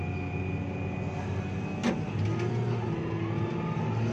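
Cat 950G wheel loader's diesel engine running, heard from inside the cab, with a steady high whine that stops about two seconds in. A sharp knock follows, and the engine's note shifts.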